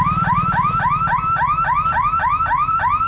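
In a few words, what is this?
level crossing siren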